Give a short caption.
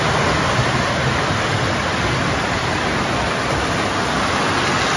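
Three-rail O-gauge model trains running on a layout.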